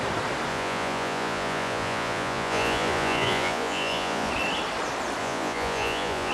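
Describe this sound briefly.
Steady rushing of a nearby river.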